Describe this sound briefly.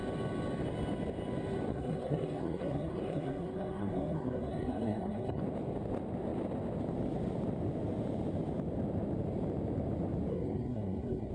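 Fire tender's diesel engine and tyre noise heard from on board, loud and steady while driving through a road tunnel.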